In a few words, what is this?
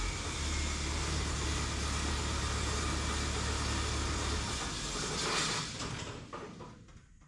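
tractor engine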